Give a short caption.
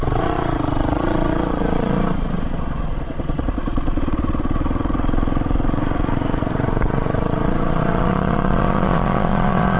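Yamaha motocross bike's engine running under load while riding, its revs rising and falling with the throttle.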